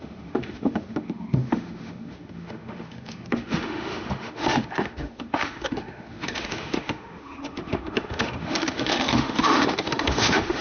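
Cardboard collectible-figure box being opened and its clear plastic blister tray handled and slid out: scattered clicks and rustles, with plastic crackling that grows busier and is loudest near the end.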